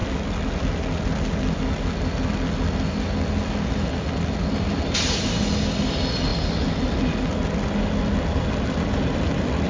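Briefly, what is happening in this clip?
Diesel locomotive engine running with a steady low hum, slowly growing louder as the CN unit draws closer.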